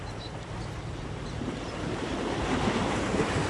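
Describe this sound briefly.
Sea surf washing against the concrete tetrapods of a breakwater, with wind buffeting the microphone.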